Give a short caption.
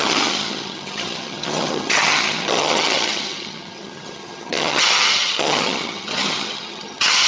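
A rifle drill squad's rifles being slapped and struck in unison, about a dozen sharp cracks and thuds at irregular intervals, each ringing out in the echo of a large gymnasium.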